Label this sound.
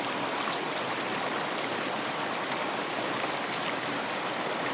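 rain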